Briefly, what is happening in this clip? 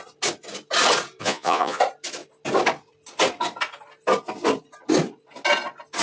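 Stainless steel plates, bowls and pans clattering and clinking as they are set into and hung on a stainless steel wall-mounted dish rack, in an irregular string of metal knocks with short ringing tails.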